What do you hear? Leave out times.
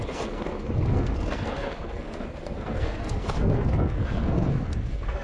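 Mountain bike riding over a rough trail: wind buffeting the microphone over tyre noise.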